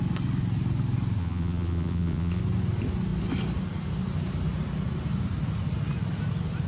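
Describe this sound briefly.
Steady high-pitched insect chorus, with a low rumble underneath and a few faint clicks.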